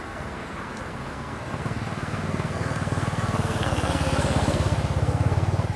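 A vehicle engine running with an even low throb. It grows louder from about one and a half seconds in and cuts off abruptly near the end.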